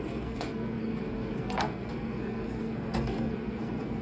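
Steady mechanical hum with an even low tone, and three light knocks from the knife and salmon on the cutting board as the fish is filleted, the sharpest just before one and a half seconds in.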